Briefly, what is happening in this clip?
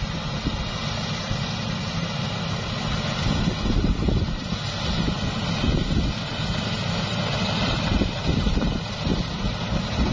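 Maxxi Bimo NDR 102L rice combine harvester running steadily as it cuts paddy, a continuous engine-and-machinery drone, with irregular gusts of wind buffeting the microphone.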